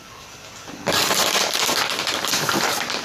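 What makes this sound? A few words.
plastic bag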